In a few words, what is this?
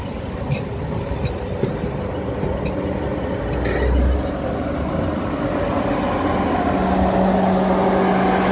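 electric train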